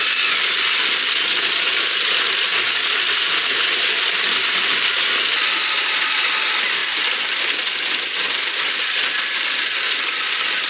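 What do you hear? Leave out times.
Lego Technic plastic mechanism running.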